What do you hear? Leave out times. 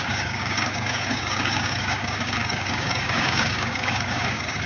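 Winch engine of a pile-driving rig running steadily. Sharp clanks come from the rig.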